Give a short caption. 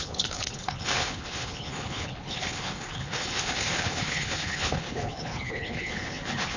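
A hand sprinkling and rubbing a dry powder into cooked rice in a steel bowl: rustling and gritty crumbling in spells.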